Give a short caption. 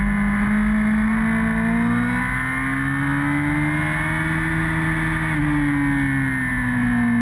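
Yamaha R1 inline-four sportbike engine at high revs on a racetrack.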